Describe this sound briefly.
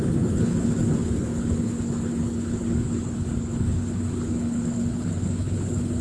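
Kukje KC100 six-row rice combine harvester running steadily, a constant engine drone with a thin high whine above it.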